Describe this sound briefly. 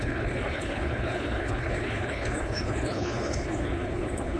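Boeing 777-300ER's GE90-115B turbofan engines running as the airliner taxis onto the runway.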